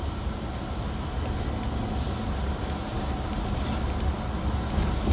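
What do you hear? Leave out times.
Road noise heard from inside a moving car's cabin on an expressway.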